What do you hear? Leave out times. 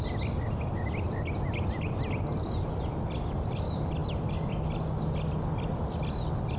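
Birds chirping: short, quick chirps repeating over and over above a steady background hiss and rumble.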